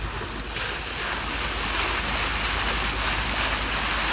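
Water rushing and splashing along the hull of a sailboat moving under sail with its engines shut off, with wind on the microphone adding a steady low rumble.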